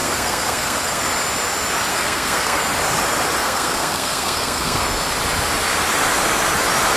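Steady rushing noise of wind and lake waves on the shore, with a faint steady high whine above it.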